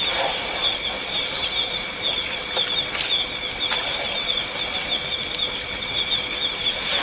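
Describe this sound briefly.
Night chorus of crickets and other insects: several high, steady trills, one of them pulsing rapidly, running without a break. A few brief, sharp sounds stand out now and then.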